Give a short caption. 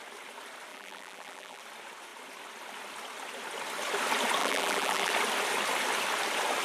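River water rushing steadily over rocks.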